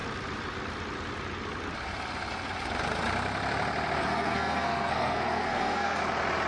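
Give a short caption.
Tractor diesel engines running steadily under load while ploughing, led by a John Deere.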